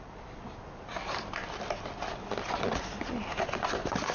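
A small cardboard accessory box being opened and handled, with irregular light taps, scrapes and rustles that grow busier about a second in.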